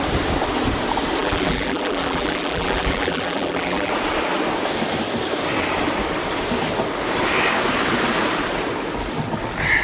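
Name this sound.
rushing water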